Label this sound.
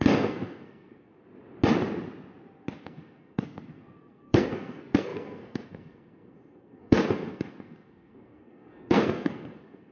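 fireworks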